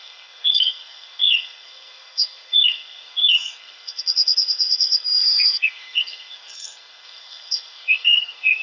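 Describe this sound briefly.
Birds chirping and singing.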